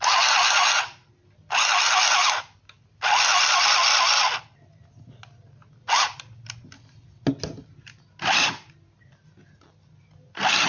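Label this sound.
sewing machine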